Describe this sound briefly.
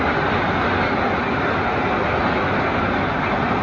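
Manual engine lathe running with a steady, unchanging machine noise while its carriage is fed by hand.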